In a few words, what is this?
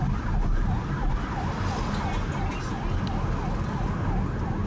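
siren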